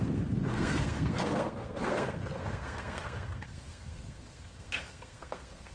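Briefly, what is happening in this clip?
Oysters in their shells being handled and sprayed with water.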